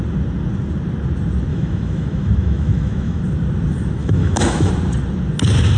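Two sharp smacks about a second apart, the second louder and ringing briefly in the hall, from a changquan performer's strikes and footwork, over a steady low rumble of room noise.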